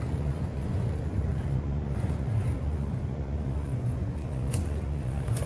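Inline skate wheels rolling over brick pavers: a steady low rumble, with wind on the microphone and a couple of light clicks near the end.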